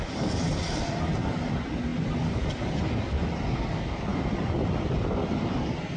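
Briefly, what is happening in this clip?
Boeing 737 jet airliner on final approach: a steady, distant jet roar.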